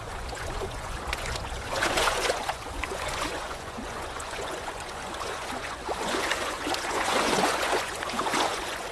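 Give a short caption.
Shallow river water splashing and sloshing as hands work through a fishing net held in the water.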